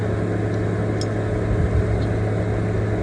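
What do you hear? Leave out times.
Steady hum of a portable electric fan running, with a constant low drone and a steady mid tone.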